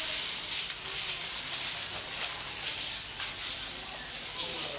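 A steady high hiss, with faint pitched sounds underneath.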